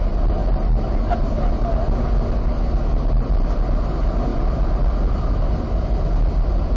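Car engine pulling hard at track speed, heard from inside the cabin, mixed with steady road and wind noise.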